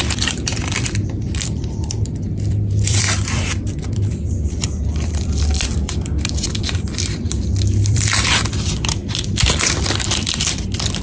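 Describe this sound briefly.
Kitchen knife chopping cucumber on a cutting board.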